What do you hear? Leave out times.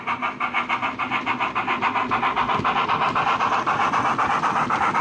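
Steam-locomotive sound from a DCC sound decoder (Howes LSWR Adams O2 sound on a LokSound 5) played through the model's bass-enhanced speaker. A steady steam hiss is joined by a few slow chuffs that quicken.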